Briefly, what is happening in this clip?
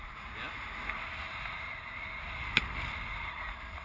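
Wind rushing over the microphone during a paraglider flight, a steady rumble and hiss, with a few sharp clicks scattered through it.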